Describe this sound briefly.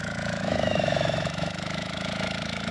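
Tractor diesel engine running steadily under load, driving a tractor-mounted winch that reels in the rope hauling a fishing boat up the beach.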